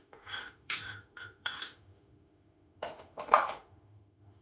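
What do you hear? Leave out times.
Steel spoon clinking and scraping against bowls as chopped vegetables are scooped out and tipped into a salad bowl. The clinks are sharp and ringing and come in irregular runs.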